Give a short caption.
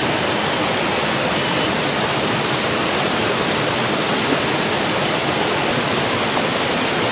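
Steady rush of a shallow rainforest stream running over rocks.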